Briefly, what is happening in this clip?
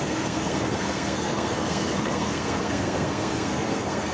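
Engine of a moving road vehicle running steadily with a low hum, with wind rushing over the microphone.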